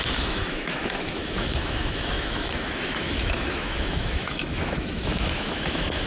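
Fischer Twin Skin cross-country skis sliding over thin, uneven snow with a steady scraping hiss, broken by irregular sharp clicks from the poles and skis striking the surface, several close together near the end.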